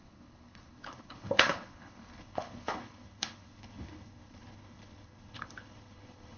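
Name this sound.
cookware handling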